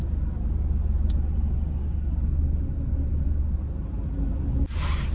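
Car engine idling, a steady low rumble heard from inside the car's cabin. About four and a half seconds in, a louder hissing noise cuts in abruptly.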